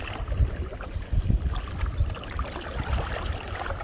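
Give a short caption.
Estuary water sloshing and trickling as people cross through it, over a low, uneven rumble on the microphone.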